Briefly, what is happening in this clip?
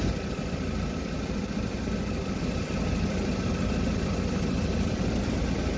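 Toyota 2Y 1.8-litre carbureted four-cylinder petrol engine of a 1993 Hiace truck idling steadily, heard close up. It runs smoothly and quietly, 'sings, whispers', with no rattle.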